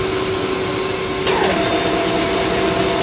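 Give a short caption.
Canon imageRUNNER ADVANCE 400i copier running with a steady hum.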